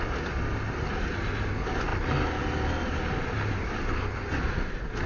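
CF Moto 800MT's parallel-twin engine running at a steady pace on a dirt track, heard from the rider's helmet camera with heavy wind and road noise over it.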